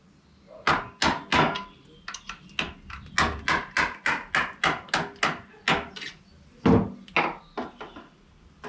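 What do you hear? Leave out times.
Muzzleloading rifle being loaded.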